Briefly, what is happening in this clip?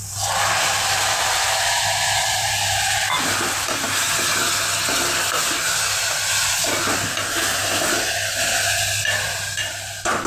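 Spiced sprouted moong beans sizzling in hot oil in an aluminium pressure cooker.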